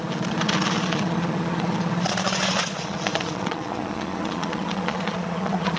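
A motor engine running steadily, its pitch dropping slightly about three and a half seconds in, with light clicks and knocks over it.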